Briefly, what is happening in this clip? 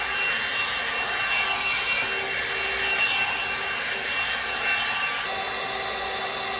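Blow-dryer brush (hot air brush) running, its fan motor making a steady rushing whine as it dries hair, the level wavering slightly as it moves.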